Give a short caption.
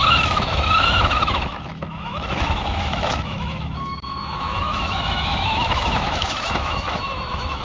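Hosim RC truck's electric motor and gears whining, the pitch rising and falling with the throttle, over a rumble of tyres and chassis, heard from a camera mounted on the truck.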